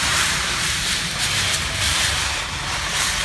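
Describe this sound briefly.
Catsan cat litter granules pouring from the bag into a black plastic litter tray: a steady gritty hiss of grains landing, swelling louder a couple of times as the pile builds.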